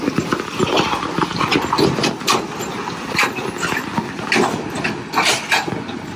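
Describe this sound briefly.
Heavy articulated tipper truck rolling slowly over a muddy, potholed road: a low rumble from the truck with irregular knocks and clanks as its many trailer wheels drop through the ruts.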